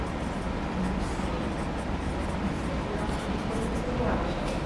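Whiteboard marker writing on a whiteboard: faint, irregular strokes over a steady low room hum.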